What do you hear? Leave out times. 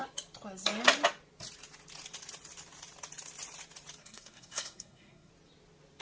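Close handling noise of candle-making.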